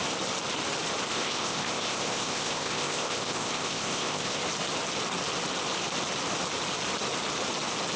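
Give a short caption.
Steady rain falling on water: an even hiss of countless drops that holds the same strength throughout.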